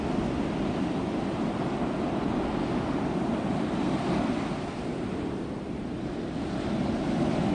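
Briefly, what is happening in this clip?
Waterfall and the whitewater below it: a steady, dense rushing of falling and churning water.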